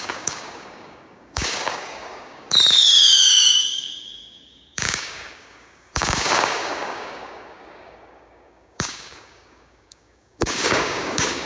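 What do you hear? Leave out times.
Consumer aerial fireworks going off: a rapid string of sharp bangs from bursting shells, each trailing off.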